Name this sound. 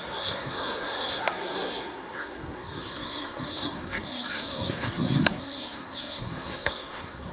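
chirping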